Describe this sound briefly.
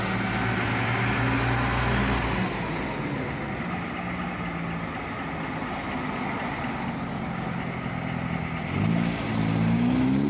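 Vintage truck engines running as a convoy goes by.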